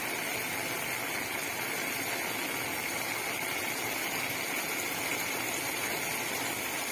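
Oyster mushrooms and egg frying in a pan: a steady sizzle.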